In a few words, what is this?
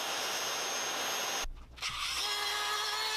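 miter saw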